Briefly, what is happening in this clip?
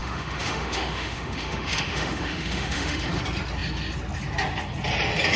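Light, irregular mechanical rattling and clicking over a steady low rumble.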